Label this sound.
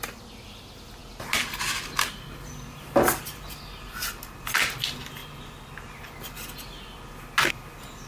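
stand mixer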